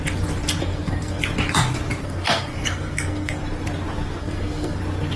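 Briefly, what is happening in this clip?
Chopsticks and spoons clicking against bowls and a paper noodle cup.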